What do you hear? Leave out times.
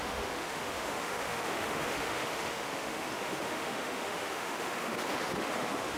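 Ocean surf breaking on a sandy beach.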